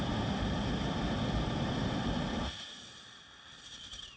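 Small liquid-propellant rocket engine with a converging-diverging bell nozzle firing at about 100 kg of thrust: a loud, steady roar that cuts off abruptly nearly three seconds in at shutdown, then a faint hiss fading out.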